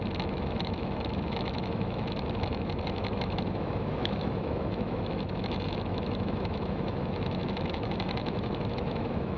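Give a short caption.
Piper Cherokee PA-28's engine and propeller running steadily at climb power, heard inside the cockpit.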